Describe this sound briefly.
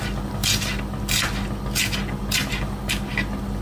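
Small paring knife chopping a red onion on a plastic cutting board.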